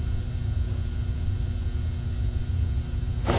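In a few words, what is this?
rumble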